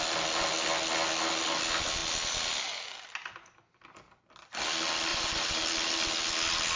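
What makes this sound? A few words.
electric ratchet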